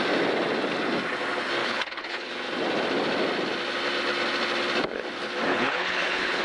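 Rally car engine revved hard while the car stands at the start line, the revs dropping briefly twice, then settling to a steady lower note near the end.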